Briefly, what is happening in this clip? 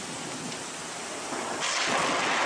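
Steady rain.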